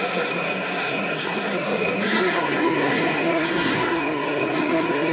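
Steady mechanical hum of a fishing boat's machinery, a drone of several steady tones that holds unchanged, with faint hiss over it.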